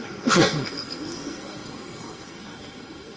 Võnnu Parish, Tartu County, Estonia - Animal farm, chickens
visiting the animal farm with the kids